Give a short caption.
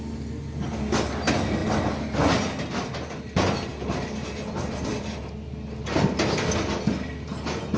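SANY crawler excavator's diesel engine running steadily under hydraulic load.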